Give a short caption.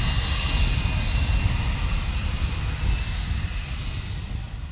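IAE V2500 turbofan engines of an Airbus A320 running at low taxi power: a steady high whine over a deep rumble that slowly fades.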